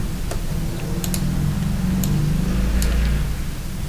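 A few scattered, sharp clicks from a computer mouse and keyboard, over a steady low hum.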